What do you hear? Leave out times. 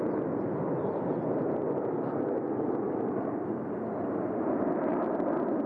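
Turbofan engines of a formation of fighter jets passing overhead.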